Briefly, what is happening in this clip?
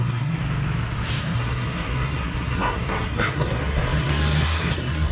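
Steady low engine rumble of passing street traffic.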